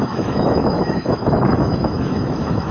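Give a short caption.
CMB RB26 hydraulic rock breaker on an excavator hammering a large dolomite boulder.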